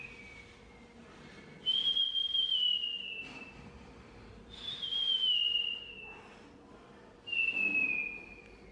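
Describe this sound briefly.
Mouth-whistling in a free vocal improvisation.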